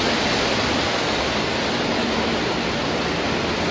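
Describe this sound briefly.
Lionel O gauge model train running on three-rail tubular track: a steady rushing noise of the wheels and motor.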